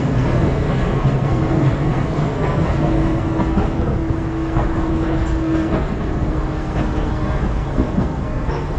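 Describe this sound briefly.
Hakone Tozan Railway train running, heard from on board: a steady rumble of wheels on the rails.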